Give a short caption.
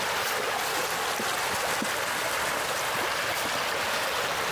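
A dense mass of fish churning and splashing at the surface of a crowded pond while competing for food: a steady hiss of countless small splashes with scattered sharper plops.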